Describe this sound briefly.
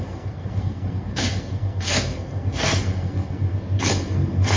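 A freshly sharpened cleaver slicing through a hand-held sheet of paper in a sharpness test.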